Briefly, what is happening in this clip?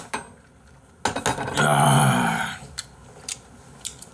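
Metal cutlery clinking and scraping against a bowl as someone eats rice from it: many short clicks.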